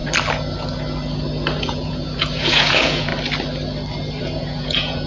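Plates being shifted across a tabletop, with spoons clicking against them: a few sharp clicks and a short scraping rush about two and a half seconds in, over a faint steady low hum.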